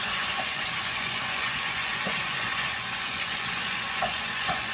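Chicken strips sizzling in a frying pan as a wooden spatula stirs them, a steady hiss with a few light taps of the spatula against the pan.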